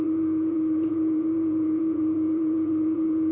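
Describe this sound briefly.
Steady 315 Hz test tone from a reference cassette playing in a Nakamichi CR-4 tape deck, with a fainter 10 kHz tone above it, used to set the playback head's azimuth. A few faint clicks come through.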